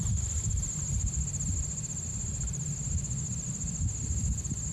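Steady, high-pitched trilling chorus of insects in the grass, with irregular low rumbles underneath.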